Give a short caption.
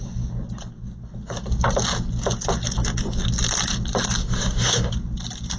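Cables and plastic being handled at the back of a desktop PC.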